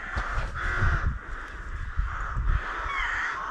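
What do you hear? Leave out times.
Crows cawing repeatedly, harsh and rasping, over a low rumble.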